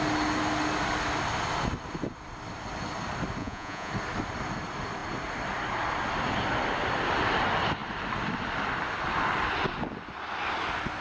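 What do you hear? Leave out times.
Airbus A330-223's twin Pratt & Whitney PW4000-series turbofans running at taxi power as the airliner rolls past and away, a steady whine over a rushing roar.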